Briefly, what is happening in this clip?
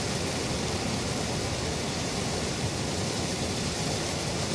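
Steady, even rushing of water pouring over a dam.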